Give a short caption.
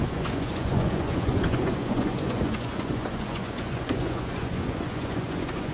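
Steady rain with a low rumble of thunder underneath and scattered sharp drop ticks.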